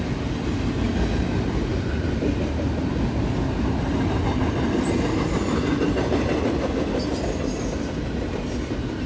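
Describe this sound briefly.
Double-stack intermodal freight train's well cars rolling steadily past, steel wheels running on the rails.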